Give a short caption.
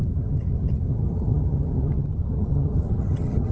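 Steady low road rumble of a moving car, heard from inside the cabin.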